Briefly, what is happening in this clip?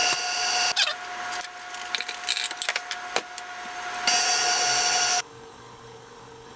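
KitchenAid Artisan stand mixer running on low speed, its paddle beating cake batter: a steady motor whine.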